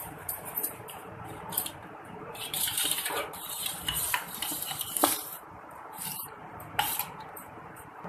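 Steel spoon stirring thin syrup in a stainless steel pot, faint liquid swishing with a few light, irregular clinks of the spoon against the pot.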